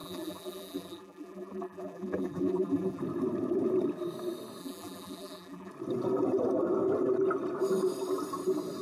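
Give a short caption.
Scuba diver breathing through a regulator underwater: short hissing inhalations alternate with longer rushes of exhaled bubbles, about five breaths, with a quieter pause mid-way.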